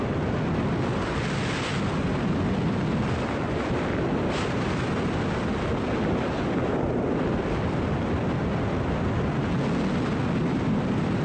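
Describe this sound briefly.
Wind rushing and buffeting over the camera microphone during a tandem parachute descent under an open canopy, a steady low rumble with a few brief louder gusts of hiss.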